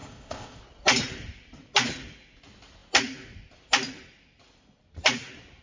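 Pistol shots, about seven, fired one at a time roughly a second apart at uneven spacing, each followed by a short echo.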